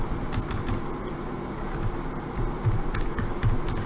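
Typing on a computer keyboard: a scattered run of key taps at an uneven pace.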